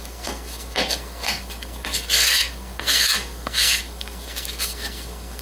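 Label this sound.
putty knife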